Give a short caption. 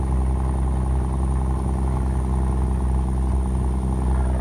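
M35A2 deuce-and-a-half's multifuel six-cylinder diesel running steadily under load while the truck pushes through deep floodwater, heard from inside the cab.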